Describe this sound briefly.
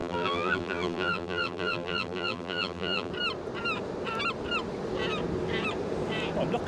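Gulls calling.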